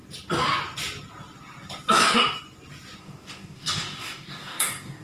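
A person coughing twice, sharply, with lighter clicks of a table tennis ball being hit and bouncing on the table between the coughs.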